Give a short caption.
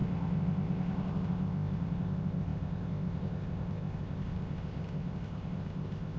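Motorcycle engine running at a steady, unchanging speed while riding, with road noise.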